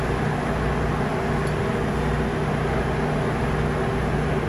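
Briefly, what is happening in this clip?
Ship's engine-room machinery running steadily: a loud, even drone with a constant low hum underneath.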